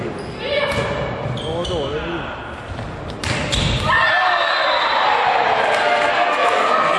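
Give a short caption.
Volleyball game play in a reverberant sports hall: the ball is struck and bounces again and again while players' and spectators' voices shout and call out between the hits.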